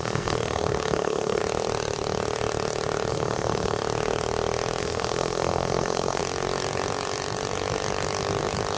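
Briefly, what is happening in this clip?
Go-kart engine running at racing revs.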